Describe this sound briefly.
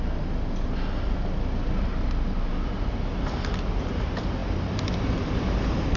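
Steady wind rumble on the microphone with road and traffic noise while riding a bicycle along a city street.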